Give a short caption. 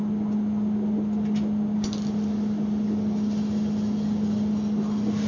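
Small engine of a Karumo GC-K300 slope mower running steadily at an even pitch.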